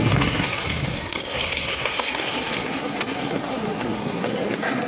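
Tyres rolling over a gravel trail with wind on the microphone: a steady crunching hiss with scattered sharp clicks, and a few louder clicks near the end.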